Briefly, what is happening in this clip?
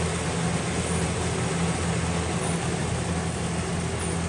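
Rice harvester's engine running loud and steady.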